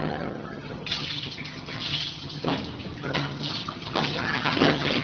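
Water sloshing and splashing in a carried container, surging in step with the carrier's walking, about once every three quarters of a second.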